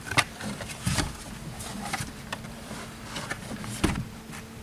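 Scattered light clicks and plastic knocks as a truck's lower dash trim panel is handled and moved, with a faint steady hum underneath.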